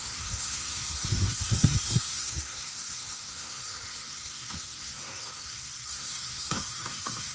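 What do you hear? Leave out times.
Compressed air hissing steadily from an air hose fed through the valve hole of a truck tyre's steel rim.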